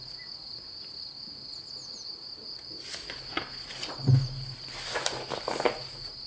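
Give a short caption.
Steady high insect trill of crickets throughout.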